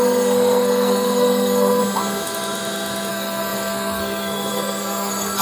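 CNC router spindle running steadily at 12,000 RPM, a steady hum-like whine. Its tones shift about two seconds in as the machine repositions the tool at safe height, and higher tones join near the end.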